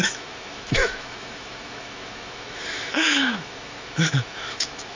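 A quiet pause in a small room, broken by a few short mouth sounds and breaths from the hosts, including a brief voiced sound falling in pitch about three seconds in, and a couple of faint clicks near the end.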